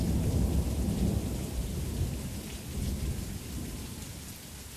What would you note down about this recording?
Thunder and rain in south of France during summer, recorded from the balcony of my house. Recorded by an AB Setup with two B&K 4006 Omni microphones. On a 633 Sound Devices recorder. Sound Ref: FR-180812-3